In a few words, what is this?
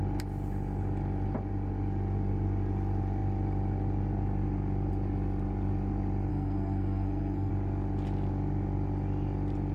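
boat engine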